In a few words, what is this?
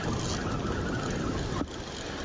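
wind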